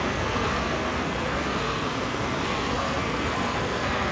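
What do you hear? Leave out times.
Steady rush of water pouring down water slides and splashing at their runouts, a constant loud wash of noise in a large indoor hall, with faint voices mixed into the din.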